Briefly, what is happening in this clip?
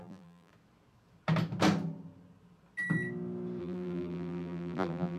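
Rival microwave oven running on high with a low, steady hum after a start beep.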